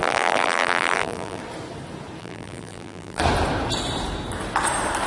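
Crowd noise in a large sports hall, a loud hiss that cuts off abruptly about a second in and leaves quiet hall ambience. The noise returns suddenly about three and a half seconds in, with a few sharp pings of a table tennis ball being struck near the end.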